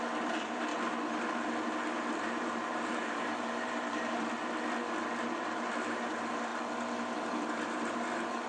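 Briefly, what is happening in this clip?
Drill press motor and spindle running steadily while a center drill works holes in a metal block.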